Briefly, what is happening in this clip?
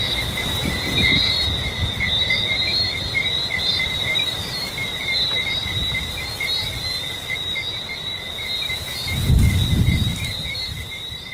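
Steady outdoor chorus of small calling creatures: an even, rapidly pulsing trill at two pitches, one high and one higher.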